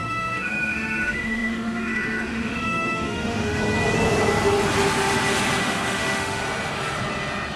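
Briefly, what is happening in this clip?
German two-tone emergency sirens (Martinshorn) of an ambulance and an emergency doctor's car, alternating steadily between a high and a low note.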